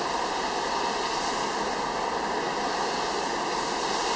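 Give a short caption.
Car driving on a wet road, heard from inside the cabin.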